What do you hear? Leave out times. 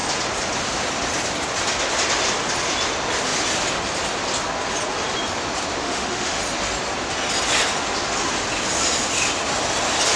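Freight train of boxcars rolling past at close range: a steady rumble of steel wheels on the rails, with repeated clicks and knocks as the wheels pass over the track.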